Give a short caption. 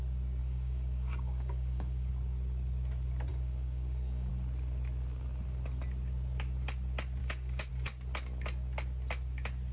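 Farrier's hand tools working a horse's hoof on a hoof stand.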